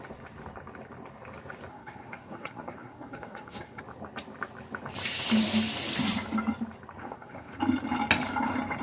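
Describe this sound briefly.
Pork sinigang broth simmering in a stainless steel pot.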